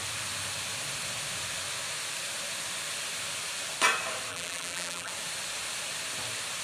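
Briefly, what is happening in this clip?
Grated carrot stir-fry sizzling steadily in a metal pan on the stove.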